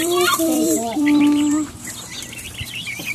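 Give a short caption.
Chickens calling faintly.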